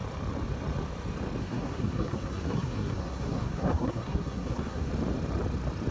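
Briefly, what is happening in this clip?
A motorcycle engine running while riding along a street, its hum mixed with road and wind noise, with a few brief thumps along the way.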